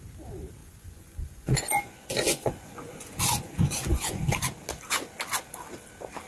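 Dishes and utensils being handled: an irregular run of small knocks and clinks starting about one and a half seconds in.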